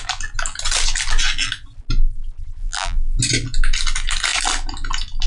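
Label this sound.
foil wrapper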